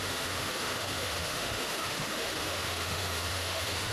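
Steady rushing background noise with a low hum underneath, unchanging throughout.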